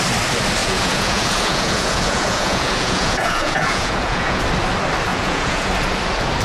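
Steady rushing noise of falling water from the rain and falls of a wet mountain valley. About three and a half seconds in it is broken by two short human vocal sounds.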